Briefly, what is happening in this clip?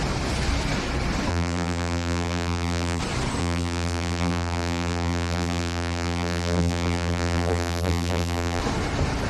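Steady noise of a rock wool production line's machinery running on the factory floor.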